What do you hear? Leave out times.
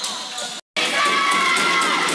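Basketball game in a gymnasium: a ball being dribbled, players and spectators calling out, and three short, shrill referee whistle blasts spread through the play.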